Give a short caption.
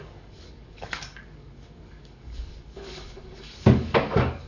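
Water being poured from a cup into a rice cooker's inner pot over rice, in short splashes and drips, with separate knocks of the cup and pot.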